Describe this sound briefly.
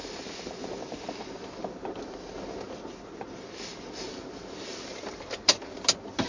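Approaching CSX diesel freight locomotive and its double-stack train, a steady rumble that grows a little louder as it nears.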